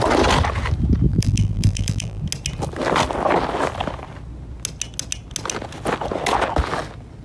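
Dry-fire trigger clicks from a Glock pistol fitted with a dry fire mag, in quick strings of several sharp clicks. Between the strings there is rustling and crunching as a body and clothing shift on dirt and gravel.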